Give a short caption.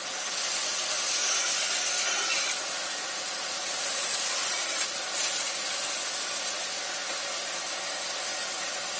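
Vertical band saw running steadily and cutting a wooden furniture-leg blank along a curved line.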